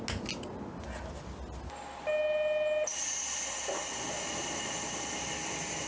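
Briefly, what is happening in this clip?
Train sounds in quick cuts: a train running.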